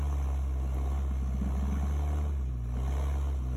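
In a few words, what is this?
buggy engine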